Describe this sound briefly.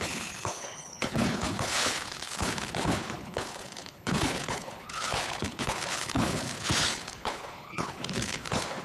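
A 500-gram consumer fireworks cake firing a rapid barrage: repeated launch shots and crackling aerial bursts.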